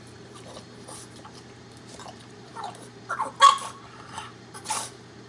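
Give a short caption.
Boston terrier giving short eager whines, several times.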